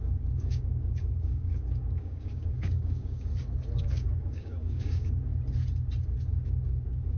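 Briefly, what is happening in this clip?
A fishing boat's engine running with a steady low rumble, with indistinct voices and scattered sharp clicks and knocks over it.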